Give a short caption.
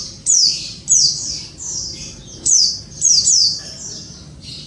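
Female white-eye (pleci) calling noisily: short, high, downward-sweeping notes in quick clusters of two to four, repeated over and over without pause. It is a female's call to a male, used to provoke males into answering and singing.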